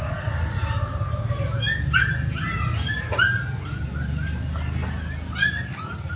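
Young chained dog whining: a drawn-out whine, then a string of short, high whimpering yelps, over a steady low rumble.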